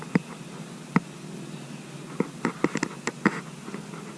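Handling noise: irregular light clicks and taps as a hand moves around a steel bracket and the camera is shifted, the sharpest about a second in. A low steady hum runs underneath.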